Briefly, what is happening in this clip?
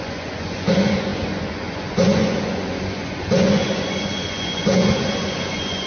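Commercial washer-extractor running: a steady high motor whine that shifts pitch a few times over a constant mechanical rumble.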